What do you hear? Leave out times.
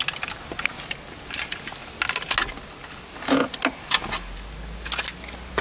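Irregular sharp clicks, taps and light rattles of plastic centre-console trim and a screwdriver being handled as the storage pocket of a 2003–2007 Honda Accord is unscrewed and worked loose.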